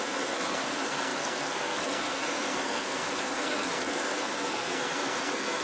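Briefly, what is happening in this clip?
Heavy rain falling, a steady dense hiss.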